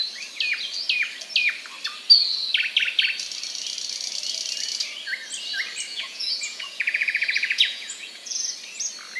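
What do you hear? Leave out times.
Several birds chirping and singing over one another, with quick runs of high falling notes and short trills.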